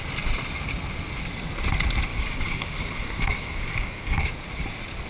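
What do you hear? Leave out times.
Mountain bike rolling fast down a dirt singletrack: rumbling tyre and trail noise with wind buffeting the microphone, broken by a few sharp clacks of the bike rattling.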